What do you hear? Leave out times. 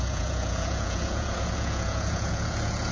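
HMT 3522 tractor's diesel engine running under load as it pulls a fully loaded trolley.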